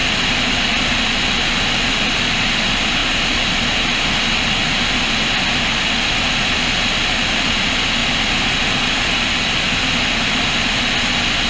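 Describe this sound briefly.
Cessna O-2A's twin push-pull piston engines running steadily in level flight, with airflow rushing over the wing-mounted camera; an unchanging, even sound throughout.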